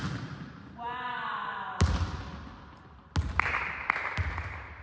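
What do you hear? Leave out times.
Volleyball being struck and bouncing on a sports hall floor.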